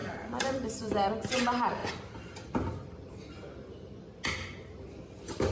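A person's voice for the first two seconds, then three sharp, unevenly spaced knocks of kitchen utensils.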